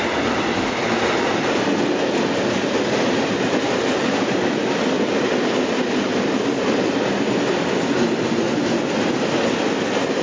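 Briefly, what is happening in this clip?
Freight train of tank wagons approaching and passing close by.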